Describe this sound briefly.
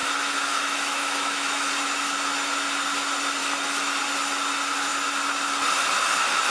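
Electric heat gun running steadily: a constant rush of blown air with a steady low hum, heating a weight to fuse powder paint onto it.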